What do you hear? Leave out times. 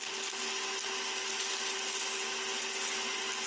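Bubble wrap, paper and a plastic bag crinkling and rustling in the hands as a parcel is unpacked, over a steady background rumble.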